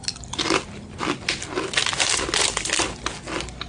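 Medifast sea salt and olive oil veggie chip being bitten and chewed: a run of irregular crisp crunches, loudest in the middle and thinning out near the end.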